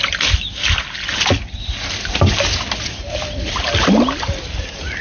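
Landing net being dunked and swished through pond water, with irregular splashes and sloshing as eel slime is rinsed out of the mesh.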